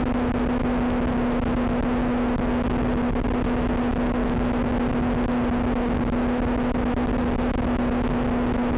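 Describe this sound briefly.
A vehicle engine running steadily at nearly constant speed.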